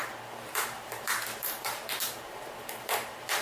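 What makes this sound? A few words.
rat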